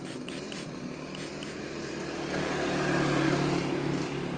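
A motor vehicle passing by, its engine growing louder to a peak about three seconds in and then fading. A few short squirts of a trigger spray bottle come in the first second.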